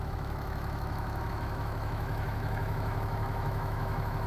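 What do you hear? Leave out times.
Case International 1056XL tractor's six-cylinder diesel idling steadily, with a high whistle over the engine note.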